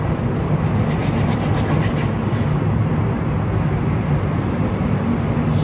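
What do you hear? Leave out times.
A blunt ceramic knife sawing back and forth through a seaweed-wrapped tofu roll on a bamboo cutting board, the dry nori making rasping strokes in several runs. The knife is not sharp enough, so it has to saw rather than slice cleanly.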